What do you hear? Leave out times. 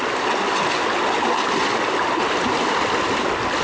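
Fast-flowing, muddy floodwater of a river rushing steadily.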